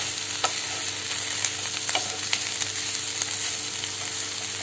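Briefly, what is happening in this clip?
Sliced onion, grated dry coconut and tomato sizzling in oil in a nonstick frying pan while a wooden spatula stirs them, with a few light taps and scrapes of the spatula against the pan.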